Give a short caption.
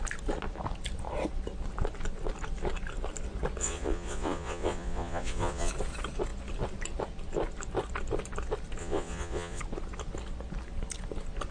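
Close-miked eating sounds: steady wet chewing and crunching of kimchi stew with rice.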